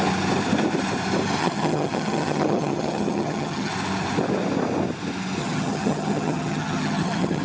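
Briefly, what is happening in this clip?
Kubota DC70 Plus combine harvester running steadily while harvesting rice: a constant engine hum under a broad whir of its working machinery.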